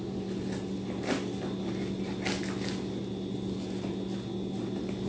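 Scissors snipping and working through packing tape on a cardboard parcel, with two or three short sharp clicks and the rustle of handled cardboard, over a steady low hum.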